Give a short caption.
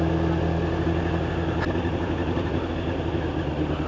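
Motorcycle engine running steadily at road speed, its note rising and falling a little with the throttle, under wind and road noise.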